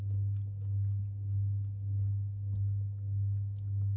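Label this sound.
keyboard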